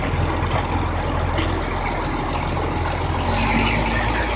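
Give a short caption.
Diesel engines of large Caterpillar crawler bulldozers running under load: a steady low drone mixed with track and machine noise.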